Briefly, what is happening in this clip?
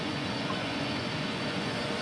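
Boeing 747's four jet engines spooling up for takeoff, heard from a distance as a steady jet rumble that grows gradually louder.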